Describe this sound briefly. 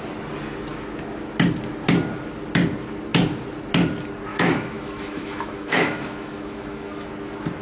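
Cleaver chopping on a wooden chopping block: a run of irregular sharp chops over a steady low hum.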